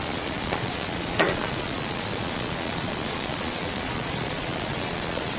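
Steady rush of a fast-flowing stream, with two sharp knocks of a machete striking bamboo about half a second in and again just under a second later, the second louder, as a node partition is chopped out of a bamboo stem.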